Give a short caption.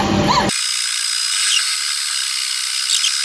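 AlgoLaser DIY Kit MK2 diode laser engraver scan-engraving.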